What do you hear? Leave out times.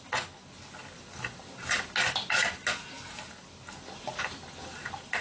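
A kitchen knife slicing onion on a bamboo cutting board: irregular sharp knocks of the blade on the wood, now and then in quick runs, with the sliced onion scraped off the board into a glass bowl.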